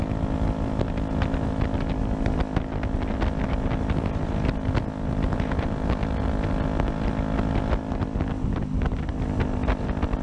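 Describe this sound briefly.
Yamaha YZF-R125's 125 cc single-cylinder four-stroke engine running at steady cruising revs.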